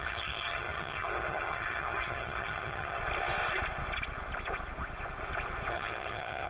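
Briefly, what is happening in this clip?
Jefferson-Travis pocket transistor radio being tuned across the AM band: static and hiss from its small speaker.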